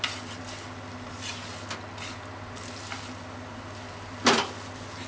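Noodles and onions sizzling as they are stir-fried in a non-stick frying pan, with light clicks of chopsticks against the pan over a steady low hum. Near the end come two louder knocks as the pan is moved on the stove.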